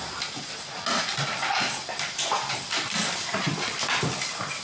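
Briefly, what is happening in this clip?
A Golden Retriever's and a Maltese's claws clicking and skittering irregularly on a hardwood floor as the dogs play.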